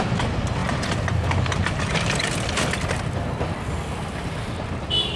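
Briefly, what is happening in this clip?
Passenger train coaches rolling away along the track: a low rumble with a clatter of wheels over rail joints, fading as the train draws off.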